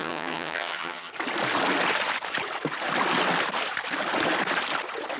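Water rushing and splashing, starting suddenly and swelling and easing every second or so.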